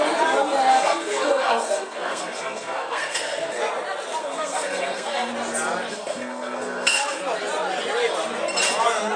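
Bar crowd chattering, many voices overlapping, with glasses clinking sharply now and then.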